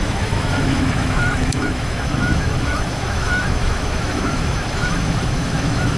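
Geese honking in a short repeated series, over a steady low rumble of wind on the microphone. A single sharp click comes about one and a half seconds in.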